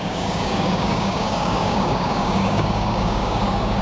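Steady road noise heard from inside a moving car on a wet interstate: tyres hissing on the wet pavement over a low, steady hum.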